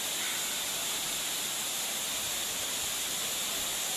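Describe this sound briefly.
Tukad Cepung waterfall pouring into its plunge pool: a steady, unbroken rush of falling water.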